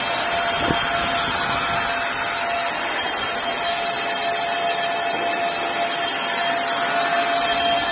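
Brake drum and disc lathe running with a brake drum mounted: a steady machine noise with a constant high tone through it, and one short knock about a second in.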